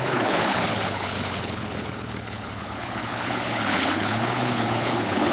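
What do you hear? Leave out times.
Jeep Wrangler engine revving hard as the wheels churn through deep mud.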